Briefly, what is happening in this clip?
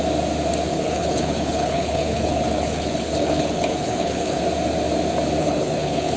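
Steady mechanical hum with a few faint clicks.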